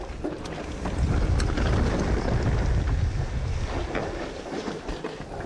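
Wind buffeting the microphone of a downhill-riding mountain bike, strongest from about one to four seconds in, over tyres rolling on a rocky dirt trail and light clicks and rattles from the bike.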